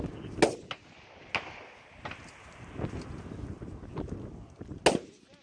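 Rifle shots on an outdoor range: two sharp, loud cracks, about half a second in and near the end, the second the louder, with a few fainter knocks between.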